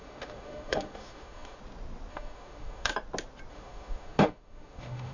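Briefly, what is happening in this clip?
Steel oil filter canisters and hand tools being handled and set down on a wooden workbench: a string of separate sharp clacks and knocks over a low rumbling background noise.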